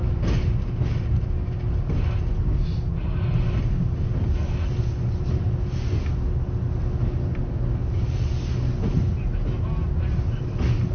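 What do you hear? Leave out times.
R62A subway train running on the 7 line: a steady low rumble of wheels on rail with a constant hum, broken by several brief sharp clatters.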